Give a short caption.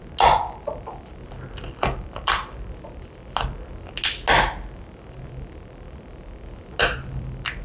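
3M 1080 satin vinyl wrap film crackling and snapping as it is pulled back and smoothed onto a metal grill bar by hand.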